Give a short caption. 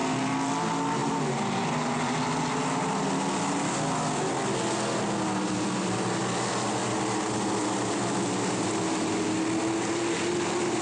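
A pack of dirt-track Sportmod race cars' V8 engines running at racing speed, several engine notes overlapping, each rising and falling in pitch as the cars go around the oval.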